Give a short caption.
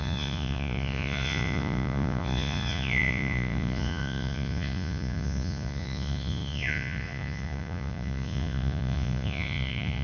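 Bunches of short, high-pitched animal calls, each falling in pitch, repeated several times over a steady low hum of outdoor ambience.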